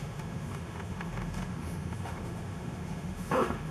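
Ballpoint pen writing on notebook paper, faint scratching over a low steady hum, with one short, louder sound about three and a half seconds in.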